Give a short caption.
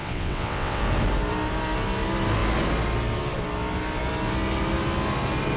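Lamborghini Huracán Super Trofeo Evo2's V10 race engine heard from inside the cockpit, accelerating hard through the gears: the revs climb, drop at each upshift and climb again.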